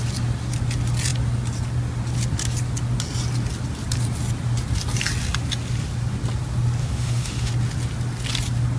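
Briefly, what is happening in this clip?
A stick prodding and levering the charred, melted plastic of a microwaved CPU fan, giving scattered faint crunches and clicks from the brittle burnt plastic, over a steady low hum.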